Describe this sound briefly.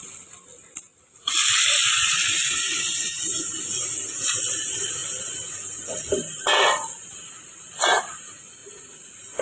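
Food sizzling in hot oil in a steel kadai.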